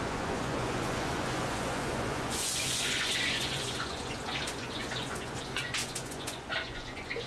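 Wok station with a steady hum and rush of noise; about two and a half seconds in, water hits the hot wok and hisses as steam rises, then a metal ladle knocks and scrapes against the wok many times.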